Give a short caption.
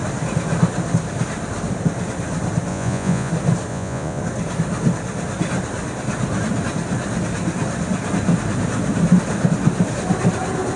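Passenger train running along the track: a steady rumble of the coach with irregular clatter of wheels over the rails.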